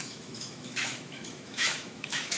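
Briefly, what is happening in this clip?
Steady room hum with a dozen or so irregular short clicks and rustles.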